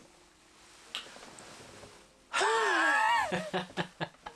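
A man laughing: a sudden loud, high-pitched squeal that rises and falls for about a second, then a quick run of short laughs, about six a second.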